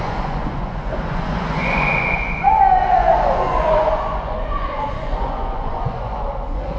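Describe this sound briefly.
Shouting voices in an ice hockey rink.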